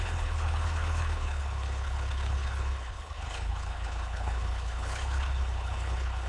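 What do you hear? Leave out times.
Perkins diesel engine of a Massey Ferguson MF50E backhoe running steadily, its speed shifting a few times.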